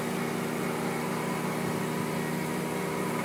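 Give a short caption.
Engines running steadily: a New Holland skid-steer loader and a portable generator powering a compost screener, heard together.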